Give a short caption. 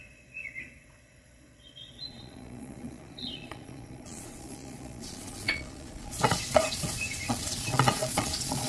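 Garlic sizzling in hot oil in a nonstick frying pan, stirred and scraped with a wooden spoon.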